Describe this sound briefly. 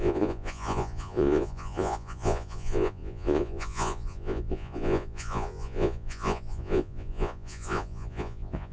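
Hard ice cubes being bitten and chewed close to a microphone.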